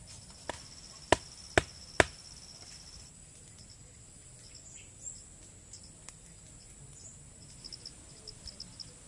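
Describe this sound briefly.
Wood being chopped.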